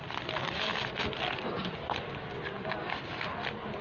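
Crinkling and rustling of a white wrapper band being pulled off a rolled cotton hijab, a run of small crackles with a sharper snap about two seconds in.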